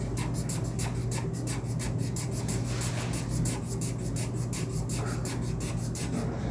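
Blue Expo marker scribbling back and forth on paper, colouring in: a fast, faint run of short scratchy strokes that starts about half a second in and stops near the end.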